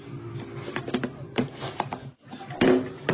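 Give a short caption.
Irregular knocks and taps of parts and tools being handled on a workbench, with a steady low hum underneath.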